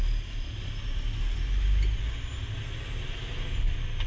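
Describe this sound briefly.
Heavy wrecker's diesel engine and drivetrain heard from inside the cab while the truck drives, a steady low rumble.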